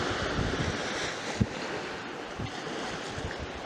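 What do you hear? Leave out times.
Surf breaking on a sandy beach, a steady wash that swells and eases, with gusts of wind buffeting the microphone in low thumps.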